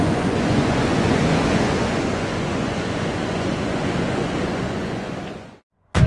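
Ocean waves breaking, a steady wash of surf that fades out near the end.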